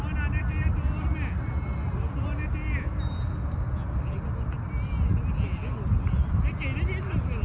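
Distant voices calling across an open field, in short bursts, over a steady low rumble of wind on the microphone.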